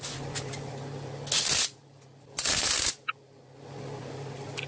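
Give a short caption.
Low steady electrical hum that cuts out and back in several times.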